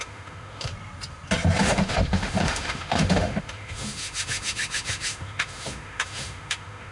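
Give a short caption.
Plastic wrapping rustling and crinkling as it is handled, with bunches of clicks and knocks from plastic containers and a bottle handled on a wooden table.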